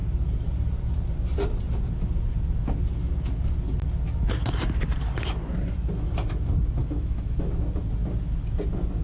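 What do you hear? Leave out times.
Steady low rumble of a light aircraft engine idling, with a few sharp clicks and knocks from the tow rope being handled and hooked to the glider's nose release.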